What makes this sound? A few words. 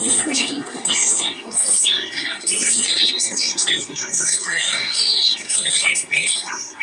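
songbirds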